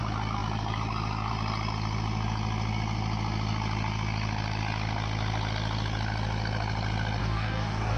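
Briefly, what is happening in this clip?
Mahindra Arjun Novo 4WD tractor's diesel engine running steadily at constant speed, working a rotary tiller through wet paddy-field mud.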